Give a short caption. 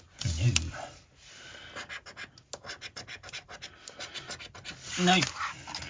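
A coin scraping the silver coating off a paper scratchcard, in runs of rapid short strokes with pauses between.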